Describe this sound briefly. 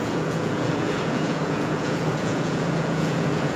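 Cottonseed oil expeller presses running: steady, loud machine noise with a constant low hum and scattered faint clicks.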